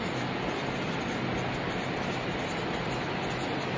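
Felt-tip marker writing on a paper notepad: faint scratching strokes over a steady background hiss.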